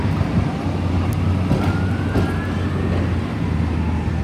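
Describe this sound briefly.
An emergency vehicle siren wailing.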